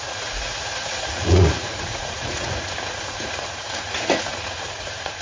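Thick tomato currywurst sauce simmering in a steel pot, with a short low plop about one and a half seconds in and a fainter one later as bubbles burst through the sauce, over a quiet steady background hum.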